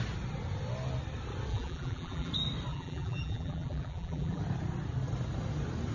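A line of small motorcycles riding past close by one after another at low speed, their engines running steadily.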